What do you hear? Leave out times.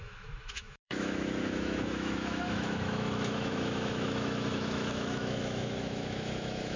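A roadside sugarcane juice crusher belt-driven by a small stationary petrol engine, running steadily with its geared rollers turning.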